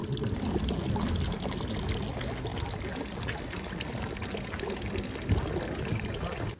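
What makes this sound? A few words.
water spout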